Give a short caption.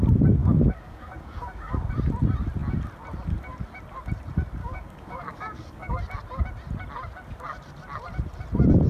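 Common goldeneye ducklings peeping, many short quick calls repeated over and over.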